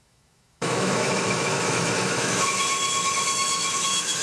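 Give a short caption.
Bandsaw running and cutting through a block of dense Vera wood.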